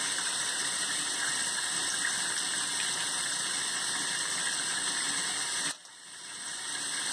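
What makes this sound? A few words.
pin scraping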